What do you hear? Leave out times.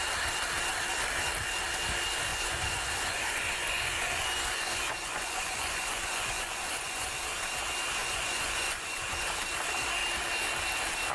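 Electric hand mixer running steadily with a constant high motor whine, its beaters whipping chantilly cream with small pieces of fresh mango in a glass bowl.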